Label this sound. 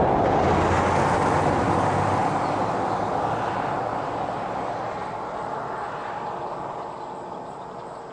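truck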